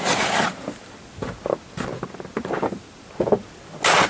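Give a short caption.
Scattered crunches and knocks of boots and gear moving on snow and a snowy wooden platform.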